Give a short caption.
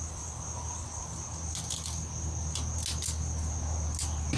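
Steady high-pitched cricket chirring throughout.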